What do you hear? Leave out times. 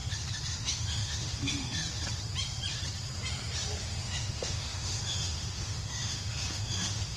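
Steady high drone of insects.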